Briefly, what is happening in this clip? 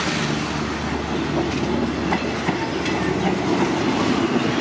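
Passenger coaches of a State Railway of Thailand special express train rolling past, steel wheels clattering over the rail joints in a steady rumble that swells into a heavier clatter at intervals.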